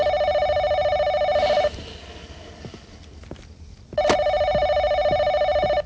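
Telephone ringing twice, each ring a trilling tone about two seconds long with a pause of about two seconds between them.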